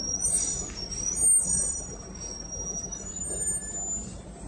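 Inside a PAZ-32054 bus on the move: the low rumble of the running bus under several high-pitched squealing tones that waver and shift in pitch, with a loud knock about one and a half seconds in.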